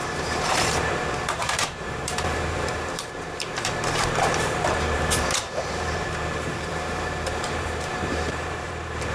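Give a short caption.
A hand screwdriver working screws out of a laptop's plastic underside: scattered sharp clicks and taps of the driver, screws and case being handled, coming in a few clusters, over a steady low background hum.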